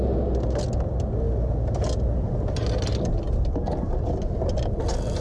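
Clicks and knocks of fishing rods and a folded stroller being shifted and fitted into an SUV's cargo area, over a steady low rumble.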